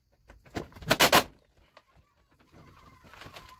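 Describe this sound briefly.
A large sheet of gloss black vinyl wrap film crackling and rustling as it is lifted and shaken out by hand.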